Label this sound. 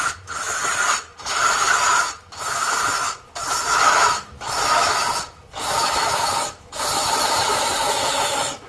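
wood rasping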